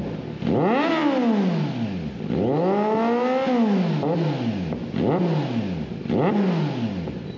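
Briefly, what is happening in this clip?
2023 Kawasaki Z900's 948 cc inline-four engine, fitted with an aftermarket SC Project exhaust, revved at standstill in a series of throttle blips, each rising and falling back.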